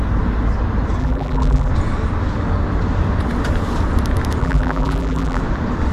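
Steady low rumble of a coach's engine and tyres at motorway speed, heard inside the passenger cabin.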